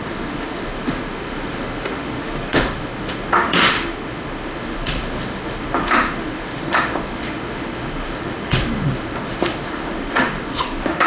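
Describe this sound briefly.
Scattered short sharp clicks and light taps, about a dozen at irregular intervals.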